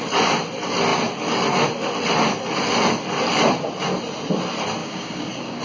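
Baudin clog-copying machine carving a wooden clog blank: a loud, rough rasping of the cutter in the wood that swells and fades irregularly as the cutter moves along the clog.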